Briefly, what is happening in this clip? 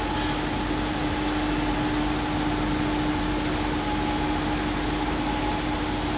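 Sotetsu electric train standing at the platform.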